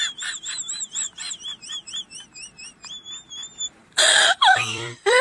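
Dog panting rapidly, about four to five breaths a second, with a high wavering whine over it that dies away. About four seconds in comes a sudden loud burst, then a person's moaning voice near the end.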